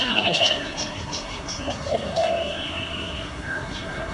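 Birds calling: a quick rapid trill near the start, scattered short high chirps, and a longer buzzy call about halfway through, with a few lower short notes underneath.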